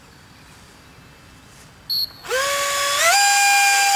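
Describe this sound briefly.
Electric motor of a radio-controlled Phase 3 F-16 model jet spooling up to full throttle for a hand launch.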